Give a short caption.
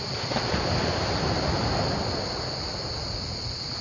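Small sea waves breaking and washing up a pebble beach, about six surges in the half minute, over a steady high chorus of crickets.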